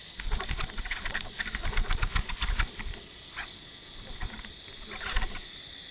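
Underwater fishing camera dragged over a sandy, shell-strewn seabed: bursts of clicks and crackles as its housing bumps and scrapes along the bottom, kicking up sand. Under them runs a steady high whine.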